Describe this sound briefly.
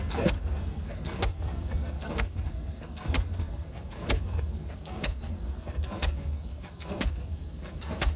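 Diesel pile hammer driving a pile.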